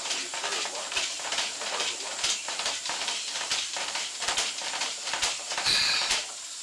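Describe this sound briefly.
Sewer inspection camera rig being fed along a 4-inch cast iron drain: a steady hiss.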